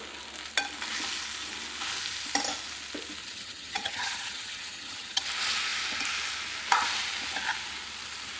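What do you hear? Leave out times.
Idli pieces frying in a red frying pan with a steady high sizzle while a steel spoon stirs and turns them.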